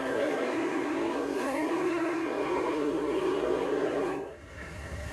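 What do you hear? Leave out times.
Chime air horn of CSX locomotive 3194, a GE ES44AH diesel, blowing three blasts.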